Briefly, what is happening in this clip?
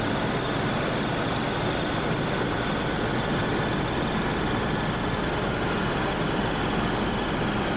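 Helicopter cabin noise in steady forward flight: a loud, even rush of rotor and engine noise with thin, steady high whines running over it.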